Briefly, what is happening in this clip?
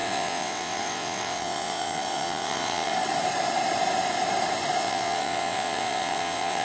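Handheld gas blowtorch burning steadily with a constant hiss, heating a part on the engine shaft that has gone tight so that it will turn free.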